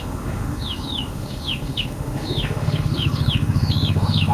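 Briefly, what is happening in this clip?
Birds chirping faintly in the background.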